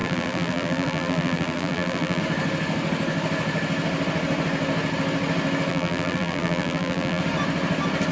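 A motor or small engine running steadily, with a fast, even pulse.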